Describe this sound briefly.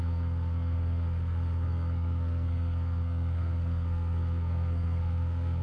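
Cessna 172's piston engine and propeller running steadily in flight: a constant low drone whose pitch and level do not change.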